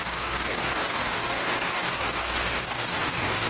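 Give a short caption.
Steady hiss and hum of a CapSnap 5-gallon water bottling line running.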